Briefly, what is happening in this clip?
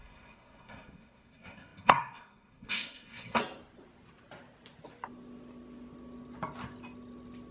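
Meal-prep sounds in a kitchen: a few sharp knocks and clatters of a knife on a wooden chopping board and a glass baking dish.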